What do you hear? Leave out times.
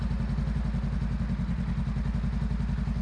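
Honda CMX500 Rebel's 471 cc parallel-twin engine idling steadily.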